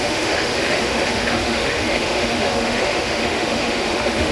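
Hilsa (ilish) pieces deep-frying in a large wok of hot oil, giving a steady sizzling hiss.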